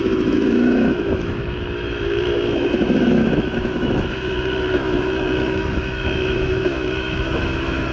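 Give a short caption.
Dirt bike engine running on a rocky off-road climb, its revs rising and falling again and again as the throttle is worked.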